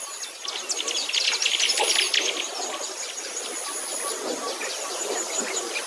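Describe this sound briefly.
Birds chirping in many quick short calls, over a steady high-pitched insect trill that pulses on and off.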